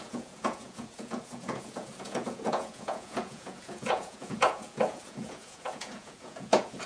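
Irregular small clicks, taps and scrapes of hand work with a screwdriver on the side of a tracked motor tug, with one sharper click near the end.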